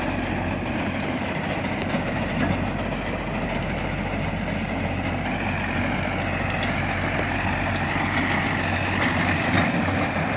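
85 hp New Holland tractor's diesel engine running steadily under load while it drives a reaper-binder cutting standing wheat, the engine and the binder's working mechanism blended into one continuous mechanical drone.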